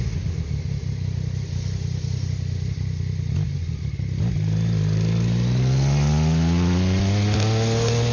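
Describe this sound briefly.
Yamaha Tracer 900 GT's three-cylinder engine pulling away at low town speed.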